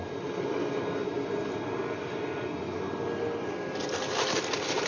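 Aluminium foil crinkling for about a second near the end, as a brisket is lowered onto it to form a foil boat. Before that only a low, steady background.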